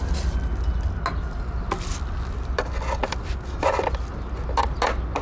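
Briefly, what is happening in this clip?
Toyota Yaris door-mirror glass being pried and pulled off its plastic backing clips.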